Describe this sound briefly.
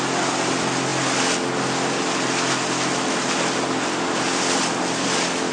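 Small motorboat's engine running steadily underway.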